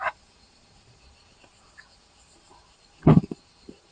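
Mostly quiet, with a faint steady high hiss and one brief, short sound about three seconds in.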